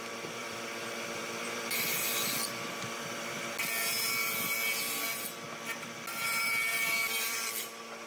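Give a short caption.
Stationary woodworking machine running with a steady hum, its cutter biting into pine boards in repeated noisy passes.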